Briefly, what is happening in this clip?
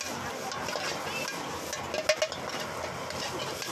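Metal ladle scraping and knocking against a wok as fried rice is stir-fried over a gas burner, over a steady rush of the burner and frying.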